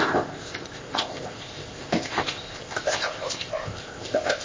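Eating sounds as rice is worked and eaten by hand from plates: small mouth and hand noises, with a sharp click about two seconds in and several clinks near the end as a steel pot lid is lifted and a spoon serves greens.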